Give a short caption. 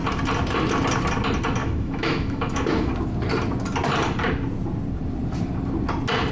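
Irregular clicks, knocks and small rattles of a sheet-metal power-supply enclosure being handled and fitted back onto a resuscitator's stand, in scattered clusters over a steady low hum.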